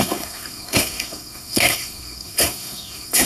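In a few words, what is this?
chopping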